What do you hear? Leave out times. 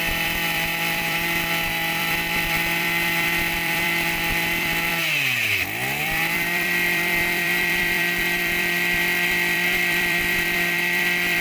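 A Maruyama 23cc two-stroke brush cutter engine revved to full throttle and held there.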